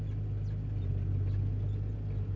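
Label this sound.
tractor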